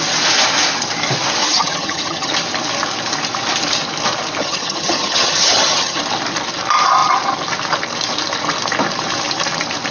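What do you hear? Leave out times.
A thick tomato-based chicken stew sizzling and simmering in a nonstick skillet. A wooden spatula stirs through it, knocking and scraping against the pan a few times.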